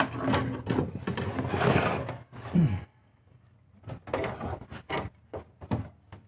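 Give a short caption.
A run of irregular clicks and knocks from handling parts and tools during repair work on an opened CRT TV, in two bunches with a short lull between.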